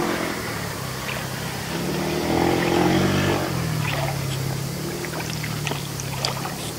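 A distant motor engine runs throughout with a low, steady hum that rises and falls in pitch, loudest about two and a half seconds in. Light splashes and clicks come from hands moving through shallow water.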